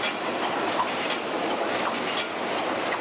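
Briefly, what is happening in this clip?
High-speed ZSBJ-100 paper cup forming machine running in production, a steady, rapid mechanical clatter that does not let up.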